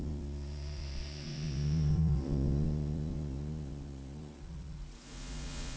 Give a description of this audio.
After recording the sound of the photobooth I decided to explore the secret sonorities of the electromagnetic waves moving inside this very small place. Recorded inside the booth with EDIROL R-09 and telephone pickup.